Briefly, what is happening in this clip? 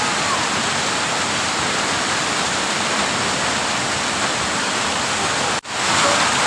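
Heavy rain pouring down in a steady, dense hiss.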